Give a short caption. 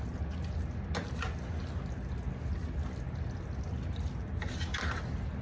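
A wet mix of diced tomatoes, vegetables and ground turkey stirred in a skillet with a slotted spatula.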